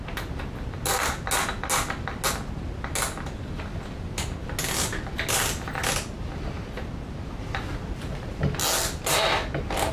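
Short clicks and rattles of a power drill being handled and readied for drilling, coming in several small clusters.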